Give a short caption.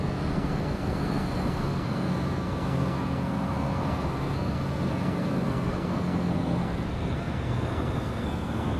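Triumph Street Triple R's inline three-cylinder engine running on the move, under a constant rush of wind and road noise.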